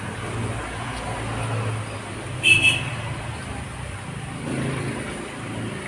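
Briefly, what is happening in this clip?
Steady low rumble of road traffic.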